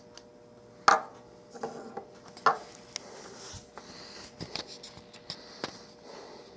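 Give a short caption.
Handling noise from a broken-off plastic Ford turn signal stalk.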